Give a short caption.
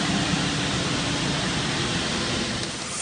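Comadis C170T automatic tube filling machine running.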